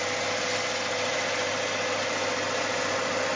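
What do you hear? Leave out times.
Metal-spinning lathes running, a steady machine hum with several whining tones and a slowly rising whine.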